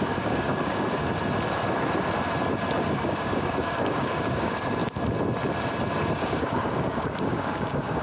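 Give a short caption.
Wind buffeting the microphone and tyre hiss on wet pavement from an electric dirt bike riding at steady speed, with the motor's thin, steady whine underneath.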